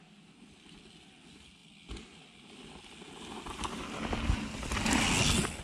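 Mountain bike riding past close by on a rocky dirt trail: tyres crunching over dirt and small stones, growing louder from about three and a half seconds in and loudest as it passes near the end.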